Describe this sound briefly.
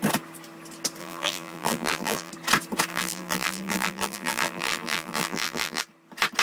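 Kitchen knife chopping a carrot on a cutting board.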